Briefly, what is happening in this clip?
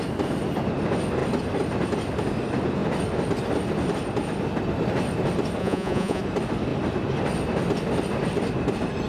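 Elevated subway train running on the steel el structure overhead: a steady loud rumble with wheels squealing.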